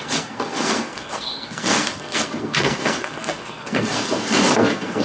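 Huge batch of floam slime, glue slime packed with styrofoam beads, squeezed and pressed by hand into a ball: irregular squishing with clicks and bubble pops, with two louder squishes about three and five seconds in.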